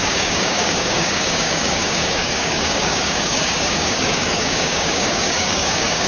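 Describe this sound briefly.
Waterfall pouring over rock ledges into a pool: a loud, steady rush of falling water.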